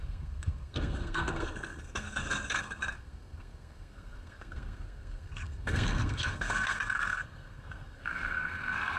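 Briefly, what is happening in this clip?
Stunt scooter wheels rolling and scraping over concrete in several bursts.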